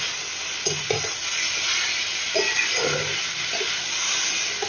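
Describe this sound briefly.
Shredded bottle gourd sizzling in hot oil in a kadai as a spatula stirs and tosses it.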